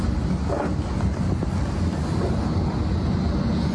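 Hurricane wind and rain, blowing hard and steadily and buffeting the phone's microphone with a heavy low rumble.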